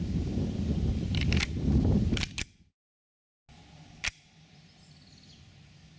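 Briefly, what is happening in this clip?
Sharp plastic-and-metal clicks, six in all, as the WE G18C Gen4 gas blowback airsoft pistol's slide assembly is handled and fitted back onto the frame, over a steady low rumble.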